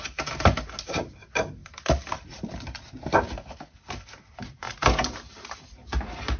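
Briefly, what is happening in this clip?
Stiff clear plastic packaging box being handled and opened by hand, giving irregular clicks, taps and crackles as the safety goggles are taken out.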